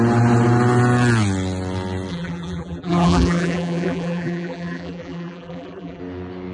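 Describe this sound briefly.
Moto3 racing motorcycles' 250 cc single-cylinder four-stroke engines passing at high revs on the straight.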